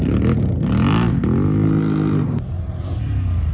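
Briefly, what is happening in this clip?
ATV engines revving and accelerating on a dirt track, their pitch rising and falling again and again as the throttle is worked.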